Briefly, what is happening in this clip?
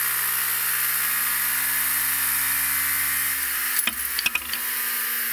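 Suzuki Burgman 400 scooter's single-cylinder engine on a chassis dyno, revving in long runs with its pitch climbing slowly, over a steady high hiss.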